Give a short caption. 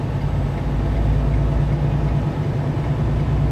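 Semi truck driving, heard from inside the cab: a steady low rumble of diesel engine and road noise.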